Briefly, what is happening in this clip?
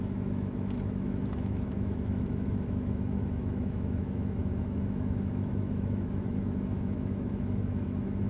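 Steady low hum of a car's engine and road noise, heard from inside the cabin while driving.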